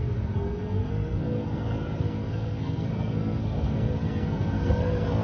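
Twin-turbo Chevrolet Silverado 3500HD pulling truck's engine running at high revs under full load as it drags a weight-transfer sled. It is a loud, steady drone whose pitch climbs over the first second or two and then holds.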